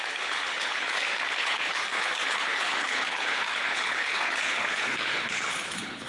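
Audience applauding, the clapping swelling to a peak midway and dying away near the end.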